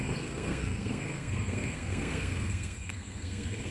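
Steady outdoor background: a low rumble with a faint, steady high-pitched tone above it.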